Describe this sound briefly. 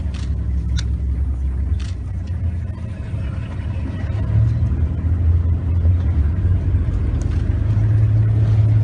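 Engine of a stopped game-drive vehicle running, a steady low rumble.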